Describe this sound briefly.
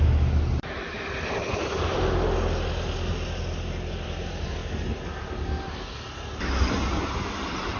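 Road traffic running past, with vehicle horns tooting now and then over a steady low rumble. The sound changes abruptly a few times.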